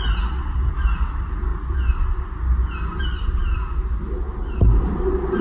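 Birds calling over and over, short falling notes several times a second, over the soft steady hiss of a small oxy-acetylene torch flame welding lead. A single sharp knock about four and a half seconds in.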